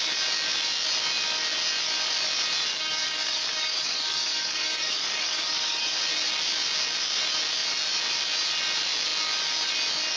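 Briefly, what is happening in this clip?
Tesla coil discharging: a loud, steady, buzzing rasp of sparks arcing from its toroid into the air.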